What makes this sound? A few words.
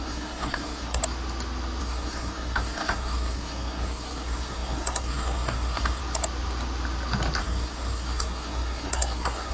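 keyboard and mouse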